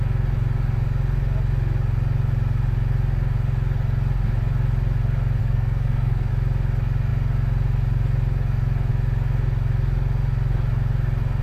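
A fishing boat's engine running steadily at constant speed: a loud, even, low drone with no change in pace.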